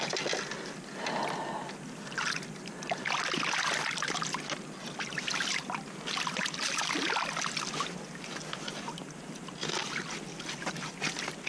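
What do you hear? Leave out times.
Shallow water sloshing and splashing in irregular bursts as hands move a trout around in a landing net held in the water.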